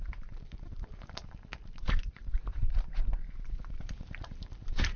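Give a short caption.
Homemade water-and-sugar slime being stretched, squeezed and pressed between the fingers: sticky squishing with dense crackling and popping clicks, coming in repeated waves.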